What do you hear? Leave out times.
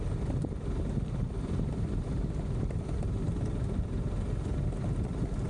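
Motorcycle engine running steadily at riding speed on a dirt road, with wind rushing over the microphone as a dense low rumble.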